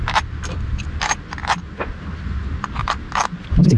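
Metal busbars clinking as they are set down onto the terminal studs of LiFePO4 battery cells: a string of light, sharp clicks, with a louder dull thump near the end.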